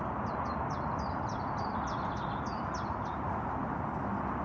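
A small songbird singing a quick run of short, high, falling chirps for about three seconds, over a steady outdoor rush of background noise.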